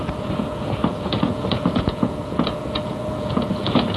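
Whiteboard being wiped clean with an eraser: a quick, irregular run of short rubbing strokes and taps against the board, coming thicker near the end.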